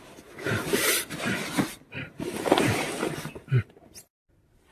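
Sounds of an unseen wild animal close outside a tent, heard from inside it: rough, noisy sounds recurring about once a second, cutting off abruptly about four seconds in.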